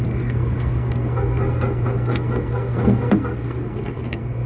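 A car door's latch clicks sharply as the Toyota sedan's driver door is opened, a little over three seconds in. Under it are a steady low hum and smaller clicks and rustles.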